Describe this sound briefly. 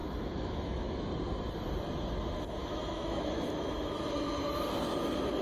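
R160B Siemens subway train pulling into an underground station: a continuous rumble builds as it nears.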